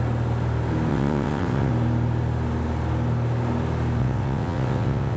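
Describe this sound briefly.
1961 Cessna 172B's six-cylinder Continental O-300 engine and propeller droning steadily at full takeoff power, heard inside the cockpit.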